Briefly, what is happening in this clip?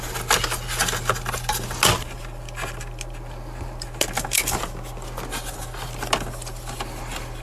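Hands working on 12-volt wiring in a cabinet compartment: wires rustling and being pulled through.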